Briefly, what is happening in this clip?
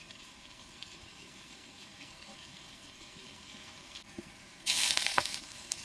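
Cooking on a gas stove.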